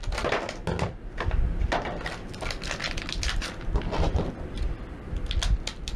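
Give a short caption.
Stiff clear plastic blister packaging crackling and crinkling as it is cut and pulled apart with scissors, a dense run of irregular sharp clicks and snaps.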